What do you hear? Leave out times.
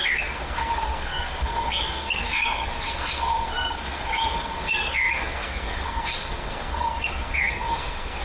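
Tropical seasonal forest ambience in a stand of bamboo.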